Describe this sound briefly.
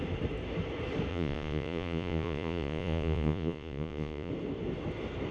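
ICF passenger coaches running at speed: a steady rumble and rush, with the wheels clicking over rail joints throughout.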